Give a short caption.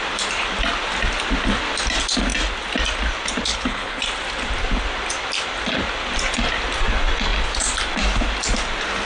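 People eating biryani with their hands: chewing with many short, wet clicks and smacks, and fingers squishing and mixing rice on the plates.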